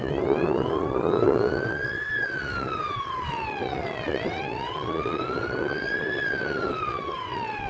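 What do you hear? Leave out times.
Fire engine siren wailing.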